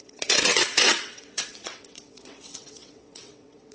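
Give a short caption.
Clear plastic packing wrap crinkling as it is handled.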